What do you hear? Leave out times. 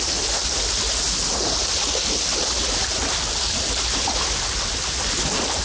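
Small wind-driven waves lapping over a pebble lakeshore.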